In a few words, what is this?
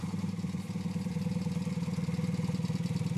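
motorcycle engine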